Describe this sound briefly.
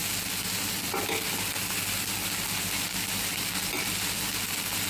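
Chopped onions and capsicum sizzling in olive oil in a stainless steel pan, with a steady hiss.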